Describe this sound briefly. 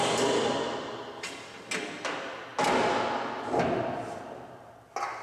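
The 1965 International Scout's engine is revved in repeated throttle blips.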